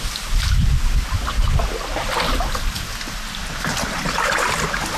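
Dry reeds rustling and scraping as a loaded canoe is pushed through them, with scattered crackles of stalks brushing the hull and the paddlers over a low rumble.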